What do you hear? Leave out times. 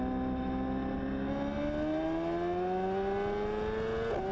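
Onboard sound of a BMW S1000RR's inline-four engine at highway speed.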